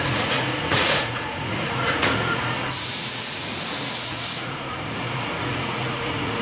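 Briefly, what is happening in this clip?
Spray booth ventilation fan humming steadily.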